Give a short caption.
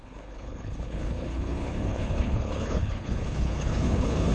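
Motorcycle engine accelerating through the gears while riding.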